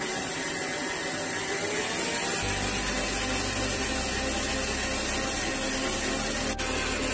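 Electric kitchen mixer motor switching on and running steadily, its low hum shifting a couple of times as it works. There is a brief drop near the end.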